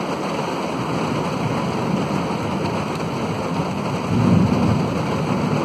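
Steady heavy rain during a thunderstorm, with a brief low rumble of thunder swelling up about four and a half seconds in.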